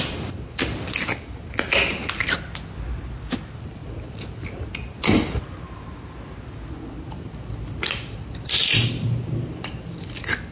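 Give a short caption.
Small plastic slime tubs and jars being handled, opened and emptied over a plastic basin.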